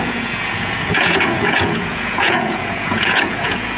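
Tracked excavator running under hydraulic load while working its bucket in sand with its track chain off, with about five loud metallic knocks from the machine at irregular intervals.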